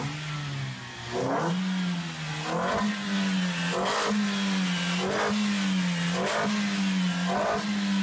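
Toyota Vios four-cylinder engine revved in quick throttle blips, about one a second, its pitch rising and falling with each. Every blip brings a brief rush of induction noise through an aftermarket chrome intake pipe and cone air filter.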